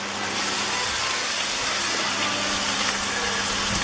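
Pork sizzling in a frying pan: a steady hiss, with a low steady hum underneath.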